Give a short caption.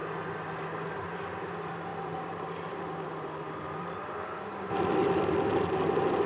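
A car's steady engine drone and road noise heard from inside the cabin while driving.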